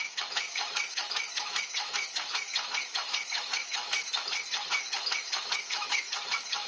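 Homemade bellows steam engine running, its crank-driven clamp valve and linkage making a rapid, even clatter of knocks.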